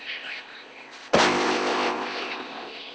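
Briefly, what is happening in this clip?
Naval deck gun firing.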